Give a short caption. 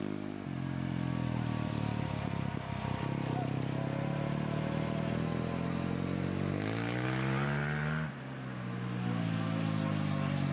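Heng Long 3837 RC speedboat's twin 380 brushed electric motors whining at speed, the pitch sliding up and down as the boat turns and runs past.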